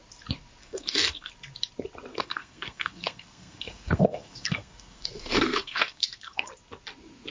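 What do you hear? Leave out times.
Biting and chewing soft, juicy ripe mango flesh: mouth sounds of wet clicks and smacks coming in irregular bursts.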